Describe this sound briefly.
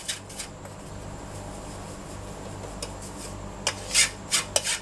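Flour being sifted through a round metal-mesh sieve.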